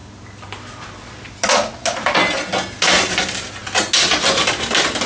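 Metal window trim strips clattering as they are handled, a quick irregular run of clicks and knocks starting about one and a half seconds in.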